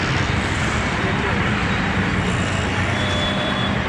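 Steady road traffic noise, a dense rumble of passing vehicles, with a short thin high tone near the end.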